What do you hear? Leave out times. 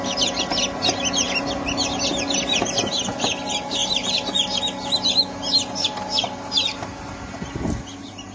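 Newly hatched chicks peeping inside an incubator.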